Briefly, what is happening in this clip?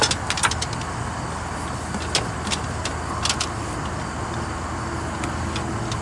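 Scattered sharp metallic clicks and taps of a coil of soft copper refrigeration tubing being unrolled and handled, over a steady low background rumble.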